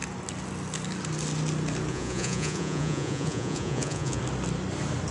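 Raw rice grains trickling from a hand and pattering onto a plastic plate of rice: a light crackle of many small ticks, fuller from about one and a half seconds in, over a steady low hum.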